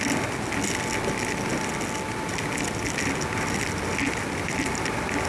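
Steady hiss and rubbing noise on a tiny mini camcorder's built-in microphone as it swings from fishing line under helium balloons, with scattered light clicks and knocks.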